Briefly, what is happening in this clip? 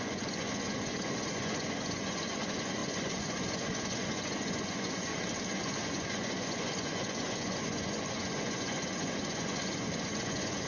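Motorised railway track car (jigger) travelling along the line: its engine running steadily, with a constant rattle from the car on the rails.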